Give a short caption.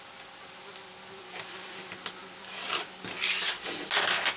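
A pencil scratches along a steel ruler across card in two short bouts, with a few sharp clacks of the metal ruler on the wooden tabletop.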